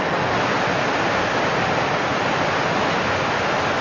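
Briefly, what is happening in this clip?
A steady, even rushing noise that holds at one level, with no distinct clicks or tones.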